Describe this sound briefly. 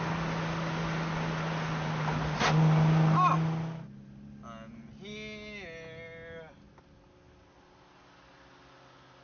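Infiniti G35 coupe's 3.5-litre V6 droning steadily with road and wind noise inside the cabin at speed.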